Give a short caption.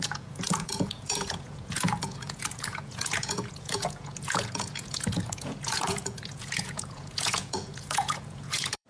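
Clear slime squeezed and pressed by hand, giving wet, sticky squelches and irregular crackling pops as air pockets burst.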